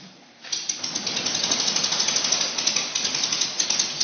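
The small piston engine of a Mignet HM.14 Flying Flea catches about a second in and runs with a rapid, uneven crackle of firing pulses, turning its propeller, on its first start in years.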